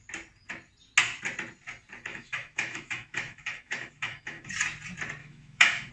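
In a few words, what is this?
door frame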